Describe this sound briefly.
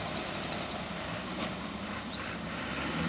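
First-generation Land Rover Discovery engine running as the 4x4 drives through deep mud and water, with the wheels churning and splashing.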